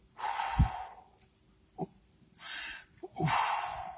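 A man blowing out three long, heavy breaths through pursed lips, weary sighs, the first and last the longest, with a brief low grunt in the first.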